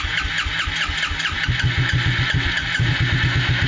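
1996 Suzuki King Quad 300's single-cylinder engine cranking on its electric starter and firing unevenly, running just barely, with a steady pulsing beat that grows quicker and stronger about halfway through. It is being cranked to test fuel flow through the disconnected inline fuel filter.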